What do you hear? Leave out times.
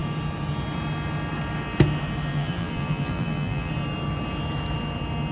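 Steady low electrical hum from a switched-on OCA vacuum laminating machine.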